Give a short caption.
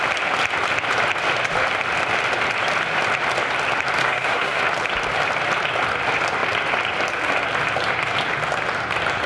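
An audience applauding, many people clapping at once. It starts suddenly and holds steady throughout.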